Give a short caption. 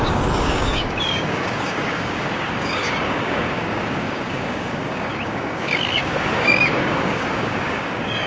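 Wild birds singing short phrases over and over above a steady hiss.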